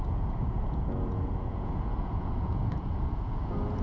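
Steady low rushing roar of Gullfoss, a large waterfall, heard from the viewpoint above the falls.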